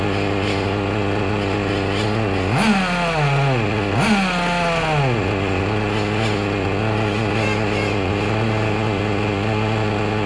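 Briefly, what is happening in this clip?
Small nitro RC car engine heard onboard. It runs on and off the throttle with the pitch wavering up and down.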